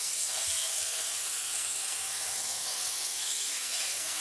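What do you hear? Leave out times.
McCulloch steam cleaner hissing steadily as its handheld nozzle blows steam onto ice built up on a freezer's evaporator coils to melt it.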